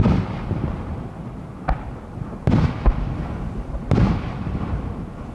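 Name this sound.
fireworks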